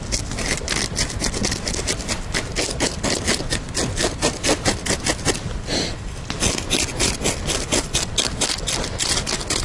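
Fresh perch being scaled by hand: quick, sharp scraping strokes, several a second, with a short pause about five and a half seconds in.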